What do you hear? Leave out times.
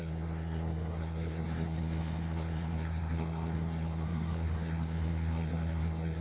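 Scania 124 truck's straight-six diesel engine running steadily while the truck drives along, heard from inside the cab as a loud, steady low drone with road and wind noise.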